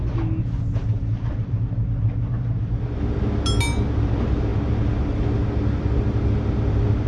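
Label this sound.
engine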